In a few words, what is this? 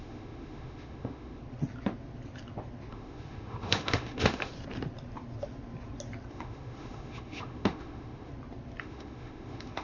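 treat packet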